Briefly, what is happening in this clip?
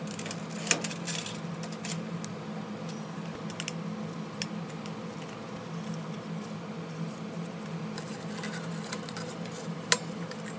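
Small steel hardware clicking and clinking as it is handled: a pipe saddle clamp and snap-hook carabiners fitted onto a stainless chimney pipe.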